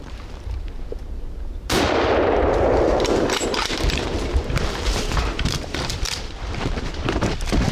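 A single gunshot about one and a half seconds in, its report ringing on for a second or so. Scattered cracks and knocks follow.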